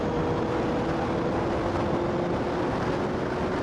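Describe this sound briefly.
Motorcycle engine running at road speed under heavy wind and road noise on the microphone.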